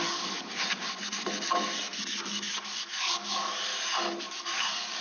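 A cloth wet with shellac sanding sealer rubbed by hand over a sanded wooden platter held on a stopped lathe: a continuous scrubbing that swells and fades with each stroke, then stops near the end.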